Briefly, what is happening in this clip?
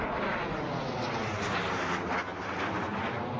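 Blue Impulse Kawasaki T-4 jet flying past overhead with loud, rushing jet noise.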